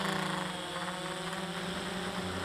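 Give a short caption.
DJI Phantom quadcopter's motors and propellers humming steadily, heard through its own onboard camera, with wind noise on the microphone.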